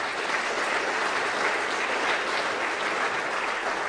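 Audience applauding: dense clapping from a room full of people that holds steady and eases off slightly near the end.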